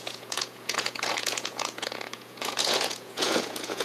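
Clear plastic zip-top bag crinkling and rustling as it is handled and sealed, in irregular bursts of small crackles and clicks.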